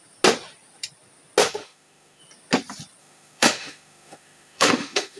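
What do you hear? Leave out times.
Sharp woody knocks on a bamboo pole.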